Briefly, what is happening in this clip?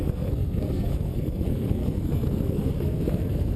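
Airflow buffeting the microphone of a camera mounted on a hang glider in flight: a steady low rumble of wind noise.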